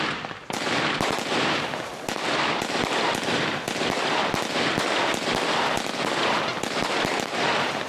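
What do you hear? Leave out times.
A 16-shot consumer firework cake firing.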